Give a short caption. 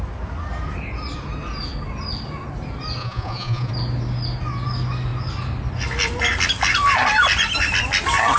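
Farmyard fowl calling.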